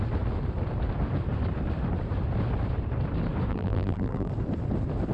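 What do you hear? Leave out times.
Wind buffeting the microphone of a camera on a motorcycle riding at road speed, with the engine's steady low drone underneath.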